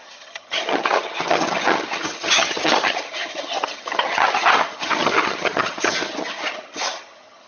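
A small dog moving about on a fabric sofa: irregular rustling and scuffling of fur against cushions. It starts just under a second in and dies down at about seven seconds.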